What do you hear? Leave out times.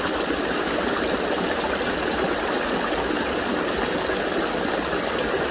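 Steady rushing and trickling of a small stream running nearby, unbroken throughout.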